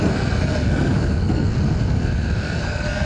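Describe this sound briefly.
Honda CB500X's parallel-twin engine running at low speed, a steady low rumble, with wind noise on the microphone and a faint wavering whine.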